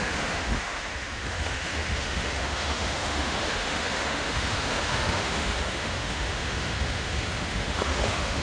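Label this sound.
lake waves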